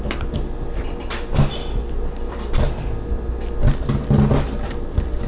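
Knocks and taps of small objects and putty being handled on a tabletop: a few irregular sharp knocks, with a quick cluster of them near the end.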